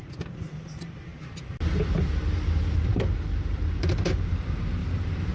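A steady low rumble of a vehicle engine running close by, which steps up abruptly and gets louder about one and a half seconds in. Over it come a few sharp clicks, then several distinct knocks and taps of things being handled on a counter.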